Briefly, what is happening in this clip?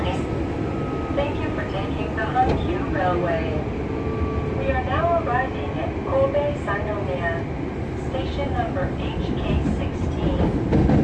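Hankyu 7000 series electric train running, heard from inside the car.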